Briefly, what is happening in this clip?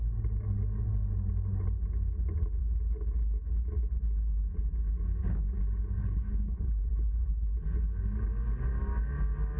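Honda Civic race car's four-cylinder engine heard from inside the cabin.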